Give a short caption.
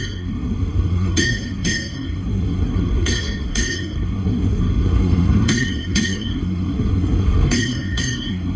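Ship's engine-room machinery running, heard from inside a large marine engine: a steady low drone and hum.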